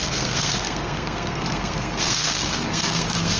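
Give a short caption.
Rustling and rubbing of a canvas pouch and a crocheted yarn bottle holder being handled, in uneven surges.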